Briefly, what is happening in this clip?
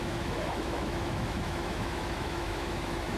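JR Shikoku 121-series electric train moving through the station, with a steady rumble of wheels on rail.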